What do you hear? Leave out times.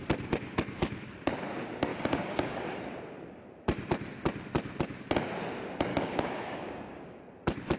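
A 30-shot 500-gram Megabanger Voodoo Devil's consumer fireworks cake firing brocade mines and brocade shells at a rapid pace. After a quiet start.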